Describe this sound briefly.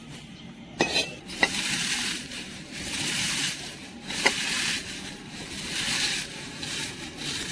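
A perforated aluminium skimmer scrapes and clinks against an aluminium kadai as dry-roasting neem leaves are stirred and scooped out, in sharp separate knocks.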